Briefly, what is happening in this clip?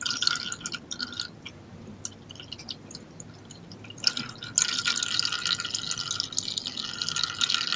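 Blue-green acid leach solution poured in a thin stream from a bowl into a plastic basin of liquid, trickling and splashing in uneven spurts with short pauses: the spent solution being decanted off its sediment.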